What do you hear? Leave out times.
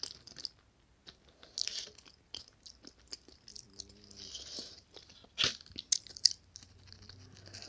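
Close-miked chewing of food with crisp crunching, beginning with a bite into a piece of sausage.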